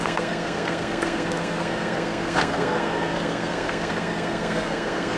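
Steady hum of a Toyota RAV4 idling, with a few light knocks as gear is loaded into its open rear hatch.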